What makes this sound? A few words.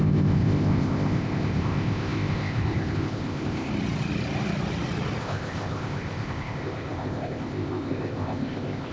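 traffic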